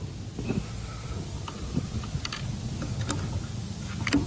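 Air Venturi Avenger PCP air rifle being handled between shots: light clicks, then one sharp metallic click a little over four seconds in, typical of the action being worked to load the next round. Under it runs a low, steady rumble.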